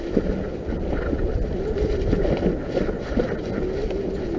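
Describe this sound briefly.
Norco Fluid FS3 full-suspension mountain bike rolling over a leaf-covered dirt trail: a wavering tyre-and-drivetrain hum, with knocks and rattles as it goes over bumps and wind rumble on the microphone.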